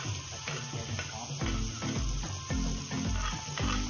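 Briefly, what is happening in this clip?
Thai curry paste of pounded chillies, shallots, garlic and lemongrass sizzling steadily in a hot wok as it is fried, with a metal spatula scraping and clicking against the pan now and then.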